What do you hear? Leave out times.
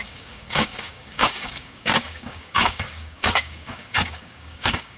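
Steady chopping.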